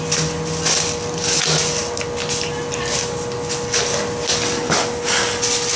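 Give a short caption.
Push broom bristles swishing over a concrete floor in short, irregular strokes, with a few sharp taps and scuffs.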